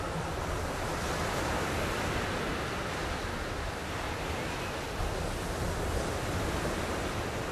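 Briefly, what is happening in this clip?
Sea surf breaking and washing up a sandy shore.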